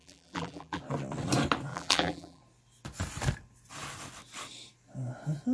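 Small metal hand tools and parts clinking, rattling and scraping in short clusters of clicks, with one louder knock about three seconds in. A man starts humming right at the end.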